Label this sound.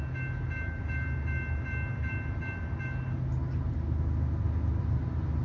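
diesel locomotive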